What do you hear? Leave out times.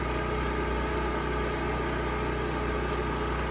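An engine running steadily at idle.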